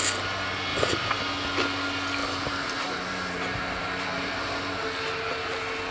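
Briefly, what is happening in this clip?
Eating sounds of rice noodles being taken by hand and chewed.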